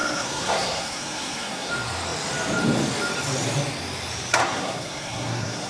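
1/12-scale stock-class electric RC cars racing on carpet: high motor whines rising and falling as the cars pass, with two sharp clacks, about one second and nearly four and a half seconds in.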